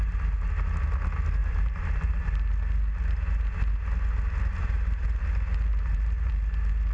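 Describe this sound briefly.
Snowmobile running steadily along a trail, with a high whine that wavers a little in pitch over a deep, steady rumble.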